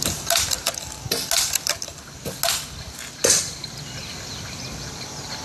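A pump-action BB gun being handled and pumped: a string of short, sharp mechanical clicks and clacks in small groups over the first three and a half seconds, the loudest near the end of the string, then only quiet background.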